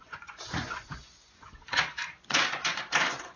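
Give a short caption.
Plastic LEGO pieces and minifigures being handled on a tabletop.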